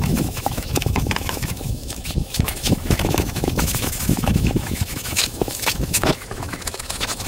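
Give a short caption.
Cloth scrubbing a foam-covered motorcycle by hand: irregular soft rubs, taps and knocks.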